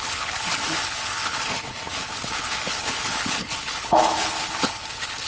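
Gloved hands tossing raw chicken drumsticks in flour on a metal tray: soft rustling of plastic food-prep gloves with faint light taps. About three-quarters of the way through, a short, loud pitched call cuts in, with a fainter one near the end.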